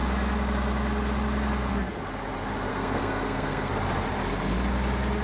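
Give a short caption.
Wheel loader's diesel engine running under load.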